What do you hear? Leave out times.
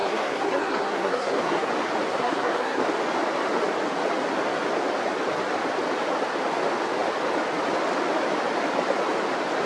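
A mountain river running in a steady, even rush of water.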